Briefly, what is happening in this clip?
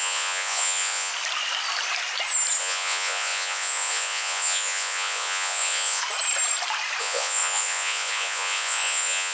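A stream of running water trickling steadily.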